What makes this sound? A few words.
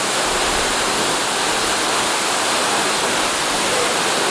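waterfall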